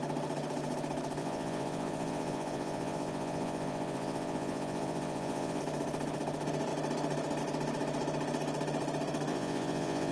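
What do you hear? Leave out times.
Super 8 film projector running steadily: a fast, even mechanical chatter from the film transport over a constant motor hum.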